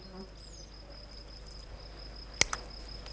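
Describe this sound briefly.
Revolving leather punch pliers snapping through a leather strap.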